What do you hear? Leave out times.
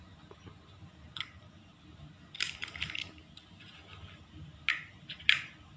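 Chunky plastic building blocks clacking together as they are handled and stacked.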